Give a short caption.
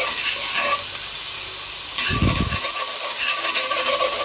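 Minced garlic sizzling in hot oil in a nonstick pan while wooden chopsticks stir and scrape it around.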